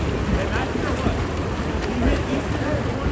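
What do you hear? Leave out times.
Water polo players splashing as they swim across an outdoor pool, a steady wash of water noise with faint distant voices of spectators and players.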